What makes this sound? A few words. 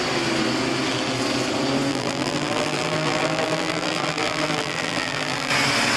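minimoto engine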